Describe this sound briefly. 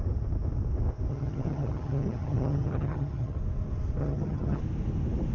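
Wind buffeting a camera microphone.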